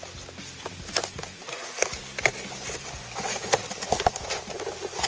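Hands handling a cardboard box: irregular scrapes, taps and rustles as the box is worked open and its bottom insert is pulled out.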